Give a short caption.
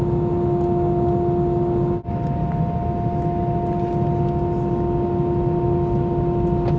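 Jet airliner cabin noise while taxiing: a steady low rumble from the underwing engines at low power, with a steady multi-tone whine that holds level.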